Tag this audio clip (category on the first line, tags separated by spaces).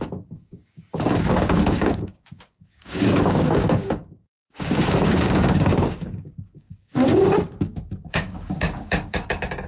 Sound effects > Other
disaster fall attic flooring shatter tragedy tragic pull mayhem throw wedge chaos catastrophe disorder crash clutter wood stock bazaar devastation loads furniture muddle havoc roll mess cargo jumble wreakage shipwreck